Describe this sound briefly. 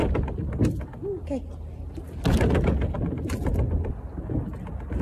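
Agility A-frame of steel frame and composite boards under a rubber skin being run over, heard from on the board: heavy low thumps and rattling as the boards bounce and flex.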